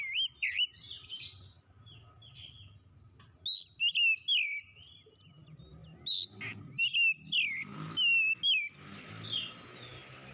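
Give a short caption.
Oriental magpie-robin singing: phrase after phrase of quick, high whistled notes, each phrase a run of short sliding notes.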